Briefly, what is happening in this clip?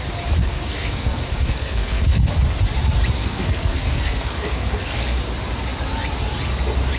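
Insects chirping steadily.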